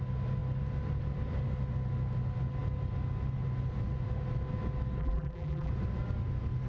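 Rock-crawler buggy engine running steadily at low speed as the buggy creeps along, heard from on board, with a faint steady whine above the engine note.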